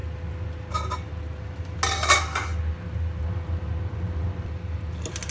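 Metal cookware clinking over a steady low hum: a small clink about a second in, a louder ringing clatter about two seconds in, and a sharp knock near the end.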